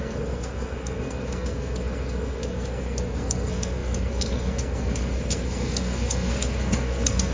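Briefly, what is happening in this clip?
EMD GP9 diesel-electric locomotive with its 16-cylinder two-stroke EMD 567 engine, hauling passenger cars and approaching at speed.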